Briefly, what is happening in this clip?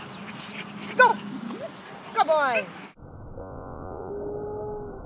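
A dog whining.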